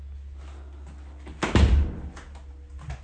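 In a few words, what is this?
thump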